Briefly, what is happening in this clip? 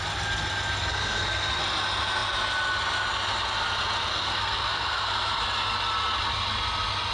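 Sound decoder in an Atlas Dash 8-40CW model diesel locomotive playing a diesel engine running steadily through the model's small speaker as it runs along the track.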